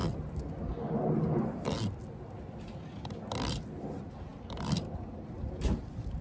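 Fillet knife running along a flounder's backbone and rib bones as the fillet is cut away, a zipper-like rasp that comes in several short strokes a second or two apart.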